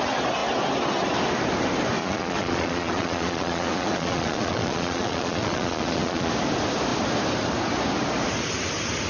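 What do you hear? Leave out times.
Fast, turbulent floodwater rushing through streets and a swollen channel, a steady loud wash of water noise with no distinct events.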